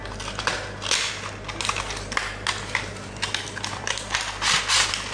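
A sealed cardboard toy box being opened by hand: the seal broken, the flap lifted and the packaging slid and handled, giving an irregular run of scrapes, rustles and crinkles.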